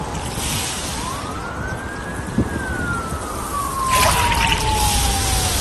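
An emergency-vehicle siren wailing: one tone that rises over about a second and a half, then falls slowly for about three seconds and starts to rise again near the end. Under it is the steady wash of sea waves, with surges of wave hiss about a second in and again a little after four seconds.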